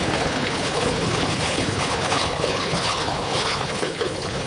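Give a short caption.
Cut pieces of mirchi bajji (batter-fried green chilli) deep-frying in a wok of hot oil, a steady bubbling sizzle with fine crackles.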